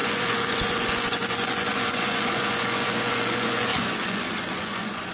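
Metal lathe running while a twist drill in the tailstock chuck bores through a large aluminium disc: a steady hum, with a fast rattle of sharp ticks, about ten a second, lasting over a second from about a second in. A click comes about four seconds in, and then the hum drops away and fades.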